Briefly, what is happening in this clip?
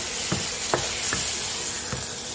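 Stir-fry sizzling steadily in a nonstick frying pan while a wooden spatula stirs pieces of fried fish and bell peppers, with half a dozen short scrapes and taps of the spatula against the pan.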